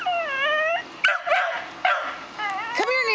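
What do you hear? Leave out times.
A dog whining and yipping: a string of high calls that rise and fall in pitch.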